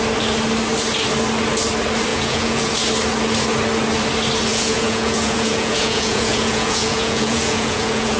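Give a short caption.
Shower spray running steadily, water hissing onto hair and the shower floor, with a steady low hum underneath.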